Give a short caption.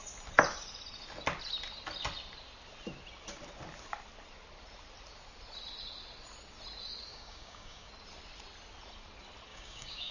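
A knife chopping Toffifee candies (caramel, hazelnut and chocolate) on a wooden cutting board, the blade pressed down with both hands in repeated sharp chops.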